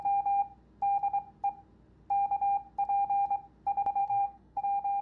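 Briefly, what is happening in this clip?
Morse code beeps.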